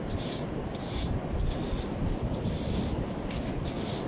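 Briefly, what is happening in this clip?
A stick scraping through wet beach sand in a series of short strokes, over a steady low rumble.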